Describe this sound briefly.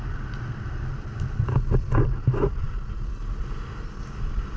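Steady low rumble of a tow speedboat's engine mixed with wind on the microphone.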